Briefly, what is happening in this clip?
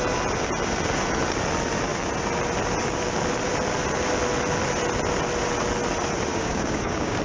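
Racing motorcycle engine at high revs in a 600cc road race, heard onboard over heavy wind rush.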